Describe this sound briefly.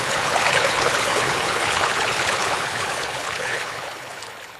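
Shallow mountain creek rippling over rocks: a steady rush of running water.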